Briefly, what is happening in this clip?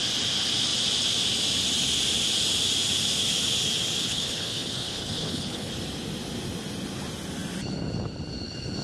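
Liquid oxygen servicing cart hissing as oxygen is vented and transferred.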